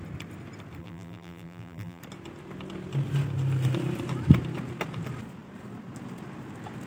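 Light metallic clicks and clinks of hand tools and steel tractor axle parts being handled, with one sharp knock about four seconds in. A low engine-like drone rises in the background for a couple of seconds around the middle.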